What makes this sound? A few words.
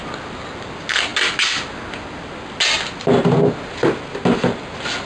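tape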